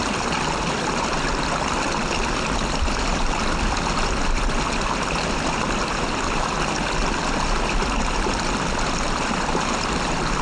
Voverynė, Lithuania, springlets valley
there is real valley of small springlets near the swamp. combined recording of a pair of omni mics (closer details) and sennheiser ambeo for atmosphere
Utenos apskritis, Lietuva, March 2021